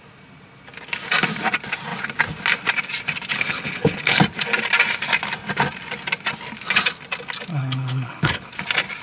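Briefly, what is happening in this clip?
Hands taking apart the plastic housing of a 3D printer.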